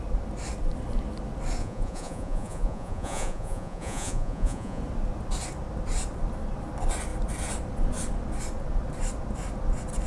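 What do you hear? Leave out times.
Broad chisel nib of an Arrtx marker stroking on paper while colouring in petals.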